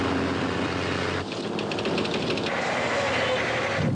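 Heavy-vehicle noise: the engine and rumble of a truck hauling an oversize load, a dense, steady din that starts suddenly, with a rapid clatter for about a second in the middle.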